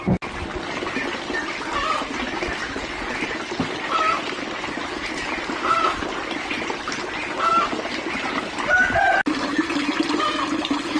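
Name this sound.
chicken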